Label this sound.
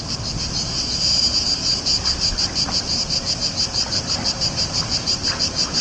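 cicada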